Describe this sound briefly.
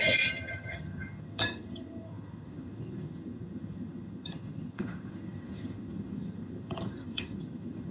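Occasional clinks and knocks against a steel bowl and a ceramic plate as marinade-coated chicken pieces are handled and turned by hand.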